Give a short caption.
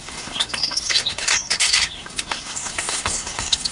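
Small metal screws and fixings clicking and scraping as a screwdriver works them into a DRO scale bracket on a metal lathe's saddle.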